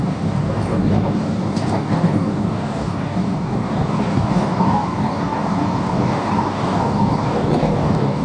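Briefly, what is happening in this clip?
Cabin sound of a Kawasaki-CRRC Sifang C151C electric metro train running along elevated track: a steady rumble of wheels on rail, with a faint motor whine that slowly rises in pitch and a few light clicks.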